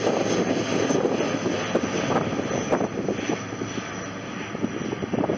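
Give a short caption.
ATR twin-turboprop airliner climbing out overhead just after takeoff, engines and propellers at climb power.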